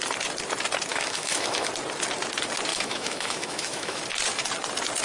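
Wood fire burning in a fireplace: logs crackling with irregular small pops over a low steady hiss, with two louder pops, one about four seconds in and one near the end.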